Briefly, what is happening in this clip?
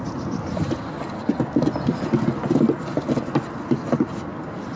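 Goat hooves knocking on a plywood board as the goats step about on it.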